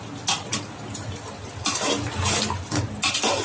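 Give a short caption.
Metal slotted spoon stirring yogurt and coconut masala into mutton in a metal pot, clinking and scraping against the pot at irregular intervals.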